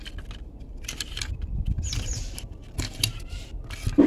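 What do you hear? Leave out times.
Handling noises from taking apart a plastic Bluetooth speaker: scattered clicks, knocks and rubbing of the plastic housing, its parts and wires.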